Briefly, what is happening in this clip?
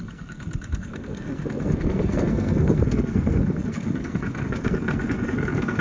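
Single-cylinder diesel engine of a two-wheel walking tractor running steadily while pulling a trailer, with a rapid chugging beat.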